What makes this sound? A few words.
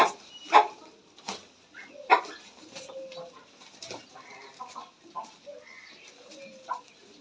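pigeon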